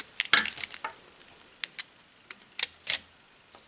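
Irregular small clicks and taps of plastic and metal as a Panasonic Walkman's circuit board is lowered onto the cassette mechanism and pressed into place, most of them in the first second.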